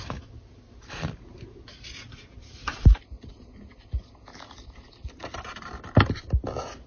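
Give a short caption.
Biscuit-mix packet handled in a kitchen.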